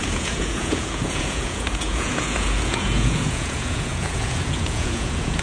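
Meat rolls on steel skewers sizzling over hot charcoal, an even hiss with a few small crackles of fat.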